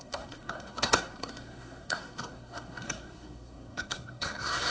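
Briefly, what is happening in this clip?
Metal support brackets being worked off one oven control panel and onto another by hand: faint scattered clicks and short scrapes of the bracket against the panel.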